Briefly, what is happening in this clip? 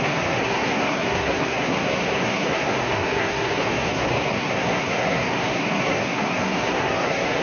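River water spilling over a low stepped concrete weir and churning over rocks below: a steady, unbroken rush of white water.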